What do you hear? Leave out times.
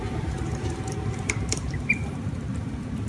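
Ducklings following a dog on a tile floor.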